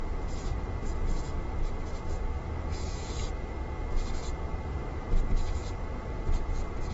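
Stylus scratching and tapping on a tablet screen as numbers are handwritten, in short irregular strokes with brief pauses. A faint steady high tone sits underneath.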